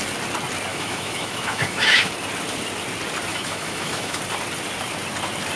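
Steady hiss in a quail house with one short, high call from a quail about two seconds in.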